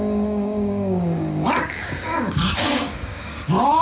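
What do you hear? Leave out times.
Two domestic cats in a standoff, yowling at each other.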